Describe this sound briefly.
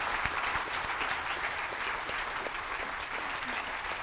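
Audience applauding: dense, steady clapping from a seated hall crowd.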